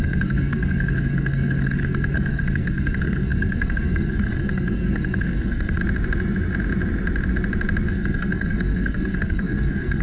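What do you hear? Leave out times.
Boeing 767-300ER cabin noise in flight at a window seat by the engine: a steady rush of engine and airflow noise.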